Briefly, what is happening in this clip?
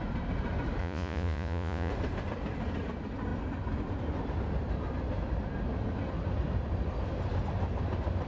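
Norfolk Southern mixed freight cars rolling steadily past: a continuous rumble of steel wheels on rail with clickety-clack over the rail joints.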